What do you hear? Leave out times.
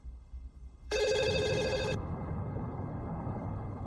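A telephone ringing.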